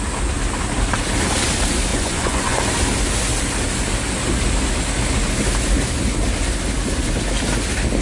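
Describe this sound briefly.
Steady rush of a rain-swollen mountain stream in spate, mixed with the low rumble of a car driving slowly beside it and wind buffeting the microphone.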